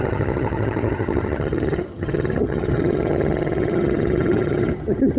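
Airsoft electric gun firing on full auto: a rapid mechanical rattle over a steady gearbox-motor whine, in two long bursts broken briefly about two seconds in and stopping about five seconds in.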